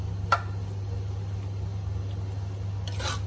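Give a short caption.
Metal spoon stirring a coconut-milk curry in a pot.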